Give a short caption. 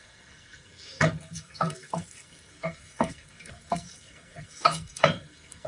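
A wooden spoon stirs sliced onions and oil in a stainless-steel pot.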